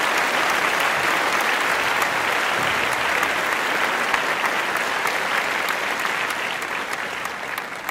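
Applause from many hands, a steady patter of claps that fades away over the last second or two.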